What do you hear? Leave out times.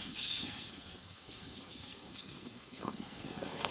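Dosa sizzling on a hot tava.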